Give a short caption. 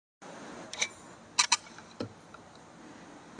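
A brief dropout to silence.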